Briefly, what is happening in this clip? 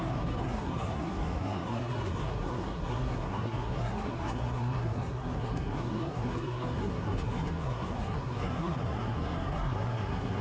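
Engine and running gear of a Buk M1 GM-569U tracked vehicle heard from inside its crew cab.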